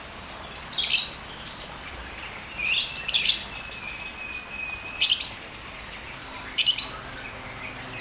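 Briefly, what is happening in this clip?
Birds chirping: about a dozen short, sharp, high calls at irregular intervals, some in quick pairs, with one or two slightly longer whistled notes.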